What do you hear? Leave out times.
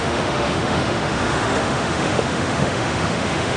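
Ocean surf breaking and washing up the shallows, a steady rush of water.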